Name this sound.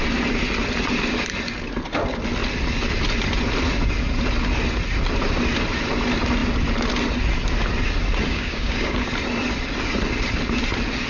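mountain bike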